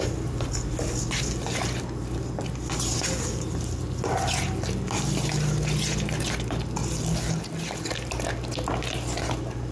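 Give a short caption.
Spices being stirred into a wet garlic paste in a bowl: soft scraping and squelching with scattered clicks and knocks against the bowl, over a low steady hum.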